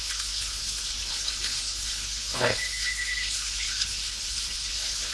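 Steady microphone hiss under a screen-recorded coding session, with faint scattered keyboard clicks as code is typed. A short low vocal sound comes about two and a half seconds in.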